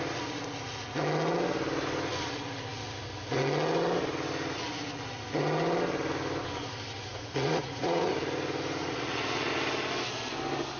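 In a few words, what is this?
truck engine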